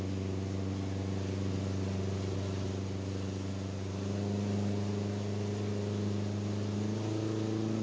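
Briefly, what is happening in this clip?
Motorboat engine running steadily while towing.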